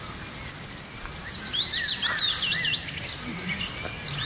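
Small birds chirping, with a quick run of high, looping chirps about one and a half to two and a half seconds in, over a faint background hush.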